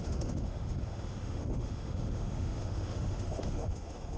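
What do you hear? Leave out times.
Beta Xtrainer 300 two-stroke dirt bike engine running steadily at low revs while the bike rides slowly along a trail, heard from the rider's helmet.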